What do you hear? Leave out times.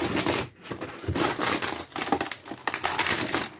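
Thin wood wall paneling of a camper being pried and torn off the framing: irregular splintering cracks, tearing and knocks, with brief pauses between pulls.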